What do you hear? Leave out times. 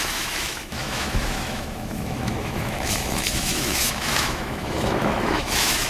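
Water poured and trickling onto kitchen sponges in a plastic tub.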